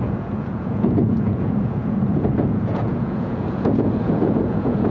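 Steady low rumble of an N700-series Shinkansen train running, heard inside the passenger cabin, with a few faint clicks.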